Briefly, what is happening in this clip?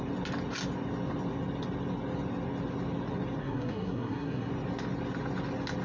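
Steady hum of a ventilation fan.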